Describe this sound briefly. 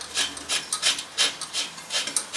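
A hand wrench works a fastener where the exhaust pipe meets the cylinder of a Pannonia motorcycle engine.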